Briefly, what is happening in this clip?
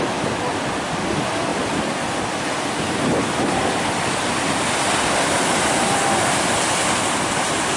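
Heavy surf: breaking waves rushing and washing in a steady, loud roar.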